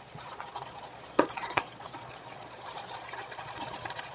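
A spoon stirring thick moong dal khichdi in a steel pot: a soft, wet churning with many small pops and ticks, and two sharp clicks of the spoon on the pot about one and a half seconds in.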